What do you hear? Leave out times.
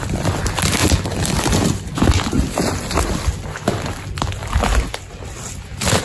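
Footsteps through dry forest undergrowth, with twigs and brush crackling and snapping underfoot at an uneven pace.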